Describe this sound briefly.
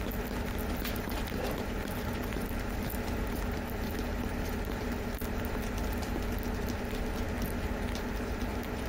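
Lop-eared rabbits chewing dry hay: a steady run of quick, irregular crisp crunches and small clicks over a faint low hum.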